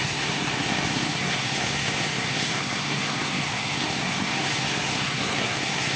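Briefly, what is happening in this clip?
Band sawmill running steadily, its blade cutting pine as boards and a log are pushed through, over a constant drone from the saw's drive.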